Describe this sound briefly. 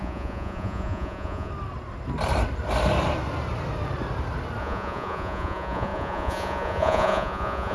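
Detroit Series 60 inline-six diesel of a 1996 Freightliner FLD tractor running at idle, a steady low rumble, with several short sharp sounds through it.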